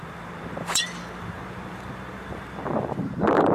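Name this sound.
golf club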